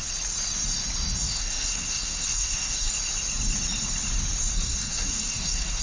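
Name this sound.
thunder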